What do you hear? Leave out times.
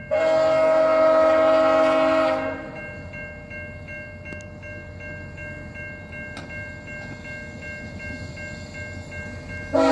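VIA Rail passenger train's locomotive horn blowing the long-long-short-long grade-crossing signal on its approach, over a level-crossing bell ringing steadily.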